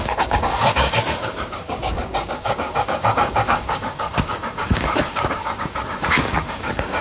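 A dog panting in quick, even breaths, with one louder breath about two-thirds of the way through.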